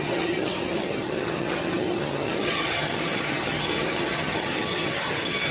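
Sawmill saw line running with a steady machine hum as a pine cant is fed along on the carriage; about two and a half seconds in, a loud hiss joins as the saws cut into the wood.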